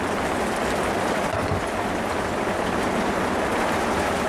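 Myford ML7 lathe running: a steady, even mechanical rush of noise, with a single click about one and a half seconds in.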